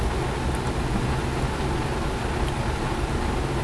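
Steady low hum with light background hiss, without clear clicks or handling sounds.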